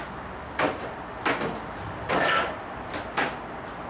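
Homemade PVC drop-turner targets with wooden sticks being released and swinging round, giving about five dull knocks of wood and plastic less than a second apart. The loudest comes about two and a half seconds in.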